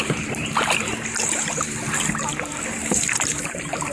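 Two-person kayak being paddled: paddle strokes splashing in the water, with a few short sharp clicks, over a steady low hum.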